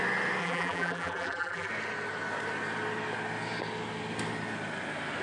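Lifted Jeep Cherokee's engine running steadily at low revs as it crawls over rocks on a dirt trail, with one sharp knock about three and a half seconds in.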